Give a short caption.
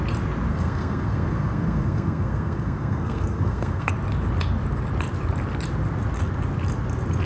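Close-miked chewing of a mouthful of chocolate-filled naan bread with the mouth closed.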